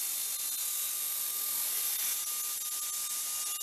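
Jigsaw with a scroll blade cutting through half-inch MDF: a steady, loud motor whine over the rasp of the blade, starting to wind down at the very end.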